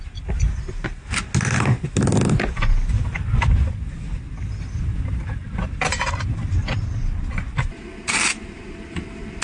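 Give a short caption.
Steel bar and bearing-mounted homemade tool being handled on a metal bench.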